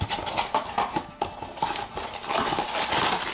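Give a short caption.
Small cardboard Funko blind box being handled and opened by hand: the flaps rustle and scrape, with a quick run of small clicks and taps as the box is tipped to get the foil-wrapped figure out.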